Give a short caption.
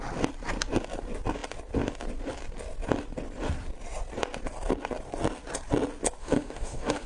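Frozen ice coated in powder being bitten and chewed, with a dense, continuous crunching and crackling as it breaks between the teeth.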